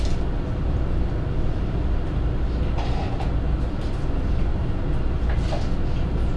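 A steady low rumble, with a few short faint clicks scattered through it.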